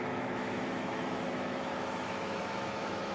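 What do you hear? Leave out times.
Heavy asphalt distributor truck's engine running as it drives past spraying preservative seal.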